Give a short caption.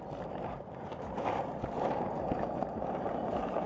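Skateboard wheels rolling over rough asphalt, a steady rolling noise.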